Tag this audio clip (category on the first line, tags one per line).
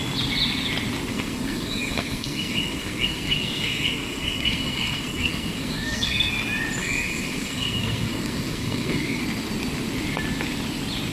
Soundscapes > Nature
phenological-recording
nature
modified-soundscape
sound-installation
soundscape
raspberry-pi
Dendrophone
alice-holt-forest
natural-soundscape
data-to-sound
artistic-intervention
field-recording
weather-data